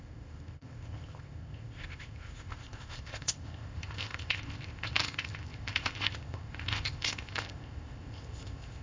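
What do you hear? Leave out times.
Plastic packaging crinkling and tearing as a packet of meat in sauce is opened and squeezed out into a plastic tub.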